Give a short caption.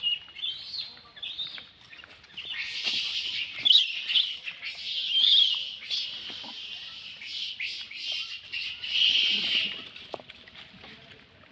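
A troop of rhesus macaques squealing and screeching as they jostle over food. First comes a run of short, high, arching calls.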